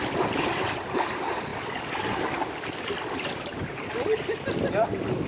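Pool water splashing as swimmers kick mermaid monofin tails, a steady wash of water noise, with faint voices near the end.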